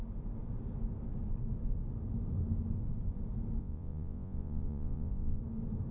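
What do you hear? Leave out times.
Seat Leon driving at moderate speed, heard from inside the cabin: a steady low rumble of tyres on the road and the engine.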